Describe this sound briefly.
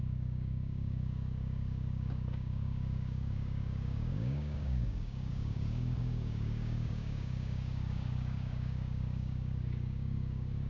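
Yamaha Tracer 9 GT's three-cylinder engine idling steadily.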